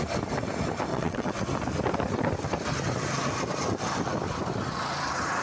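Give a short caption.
Wind rushing over the microphone of a moving motorcycle, mixed with engine and tyre noise, steady throughout.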